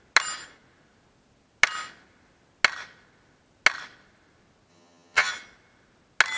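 Browning Buck Mark .22 LR pistol firing seven shots at a steady pace of about one a second, each a sharp crack. Several shots are followed by the brief ringing of a steel plate target being hit.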